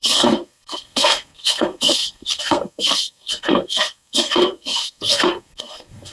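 Rice paddle stirring a still-dry, chunky flour-and-water dough in a plastic mixing bowl: rhythmic scraping strokes about two a second, fading out near the end.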